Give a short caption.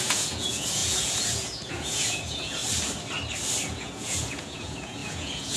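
Dry straw rustling and crackling as it is pushed into a clay stove's fire.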